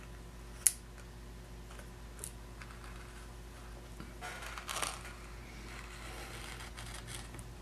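Small blade scratching as it cuts a thin sheet of Victory Brown wax around a paper template, with one sharp click about half a second in and a longer scrape around four and a half seconds in, over a steady low hum.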